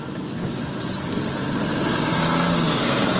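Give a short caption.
Road traffic heard from inside a car.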